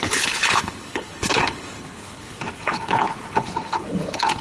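Scattered light clicks and rustles of a 9-volt battery being handled and the multimeter's snap connector pressed onto its terminals, with a quiet gap of about a second midway.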